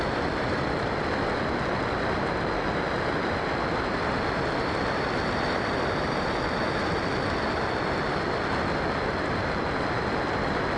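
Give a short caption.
Easystar 2 model plane's electric pusher motor and propeller running, with wind rushing past the onboard camera: a steady rushing noise under a high whine that wavers slightly in pitch.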